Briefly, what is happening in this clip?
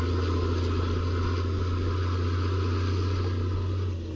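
Peterbilt 379's Caterpillar 3406E inline-six diesel, tuned to about 1000 hp, pulling steadily down the highway.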